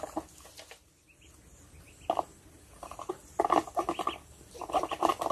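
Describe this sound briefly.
Small scattered clicks from a baby monkey eating food out of a hand.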